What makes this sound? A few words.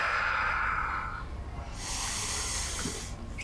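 breathing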